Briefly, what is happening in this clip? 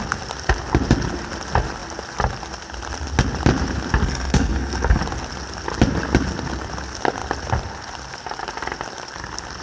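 Fireworks going off: a rapid, irregular string of bangs from bursting aerial shells over dense crackling from crackle stars.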